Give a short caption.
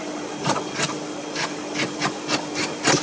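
Scissors cutting through fabric.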